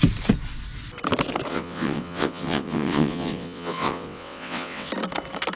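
Rapid, dense clattering, knocking and rustling of cushions, bed boards and a window fan panel being handled while a camper-van sofa bed and ventilation fan are set up, sped up. It starts with a few knocks and grows busier about a second in.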